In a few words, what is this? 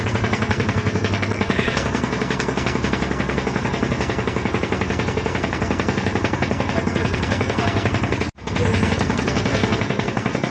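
boat engine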